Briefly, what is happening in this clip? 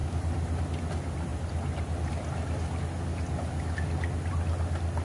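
Gold powder and sanding sealer being stirred in a metal paint can with a flat wooden stick, over a steady low machine hum.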